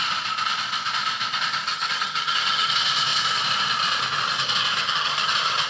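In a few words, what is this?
steam locomotive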